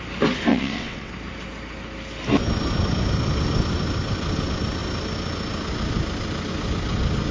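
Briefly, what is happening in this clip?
Engine of the machine moving sawlogs running.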